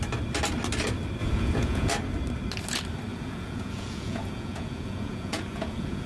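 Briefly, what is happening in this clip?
Metal clinking and rattling as a round wire grill mesh is set onto the steel top of a wood-burning stove.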